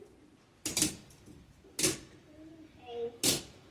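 Household circuit breakers being snapped back on by hand one after another in a breaker panel: several sharp plastic clicks, roughly a second apart.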